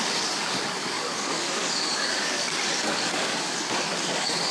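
Stock-class 1/10 electric short-course RC trucks racing on a dirt track: high motor and gear whines come and go over a steady hiss of tyres on dirt. Several sharp knocks are heard, the loudest about three seconds in.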